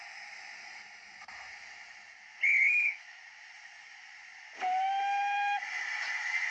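Steam whistle sounds from a sound-fitted OO gauge model pannier tank locomotive: a short, high, wavering toot about two and a half seconds in, then a longer, lower whistle lasting about a second. The lower whistle is followed by a steady hiss of steam.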